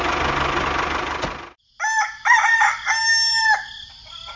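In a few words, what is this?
rooster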